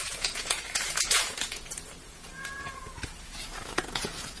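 Foil Pokémon booster pack wrapper crinkling and rustling as the pack is picked up and handled, with scattered light clicks and taps. A faint short arched tone comes about halfway through.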